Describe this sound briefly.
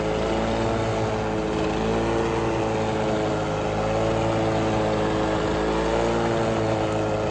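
Lawn-Boy 22260 Commercial mower's two-cycle 6.5 hp Duraforce engine running steadily, its pitch wavering slightly up and down.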